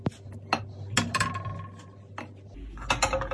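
A few light clicks and knocks of baked cookies being picked off a baking tray and set down on a ceramic plate, a couple of them leaving a brief ringing tone.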